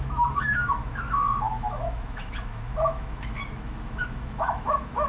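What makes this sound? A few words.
magpie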